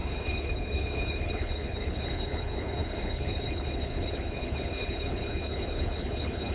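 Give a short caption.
Railway train moving on the station track: a steady low rumble under high, steady wheel-squeal tones.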